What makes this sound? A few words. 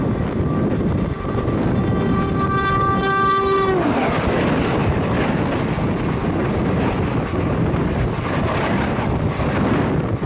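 passing train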